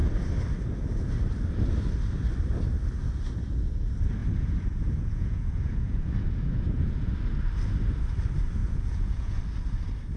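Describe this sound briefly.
Wind buffeting the microphone of a pole-held action camera during a snowboard run, a steady heavy rumble, with the hiss of the board sliding over the snow underneath.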